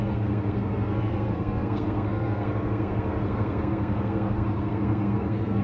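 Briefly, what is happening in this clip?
Steady low hum of a running household appliance, with a few faint clicks and taps from eating by hand off a plate.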